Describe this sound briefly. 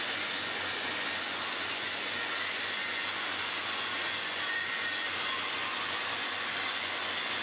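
Boiler membrane wall panel welding machine running: a loud, steady hiss with a few faint steady tones in it.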